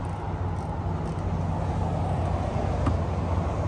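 A steady low engine hum with an even background hiss, unchanging, from a motor running somewhere on the lot.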